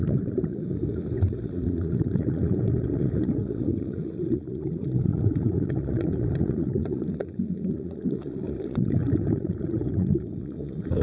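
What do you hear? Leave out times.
Underwater sound picked up by a submerged camera: a continuous low rumble of water moving against the camera as it travels over the seabed, with a few sharp clicks.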